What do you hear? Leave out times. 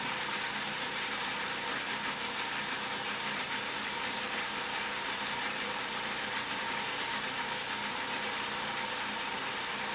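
A few short knocks.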